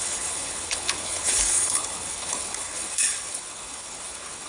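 Light metallic clicks and taps of hand tools on the front hub as its bolts are tightened with a torque wrench, a bar across the wheel studs holding the hub still. One sharper, louder click comes about three seconds in.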